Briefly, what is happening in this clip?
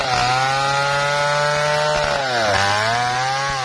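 MS070 two-stroke chainsaw cutting through a teak log, running steadily under load.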